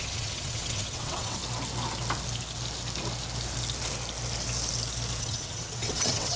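Slices of marinated firm tofu frying in oil in a pan, a steady sizzle. Near the end the spatula gives a couple of short knocks against the pan.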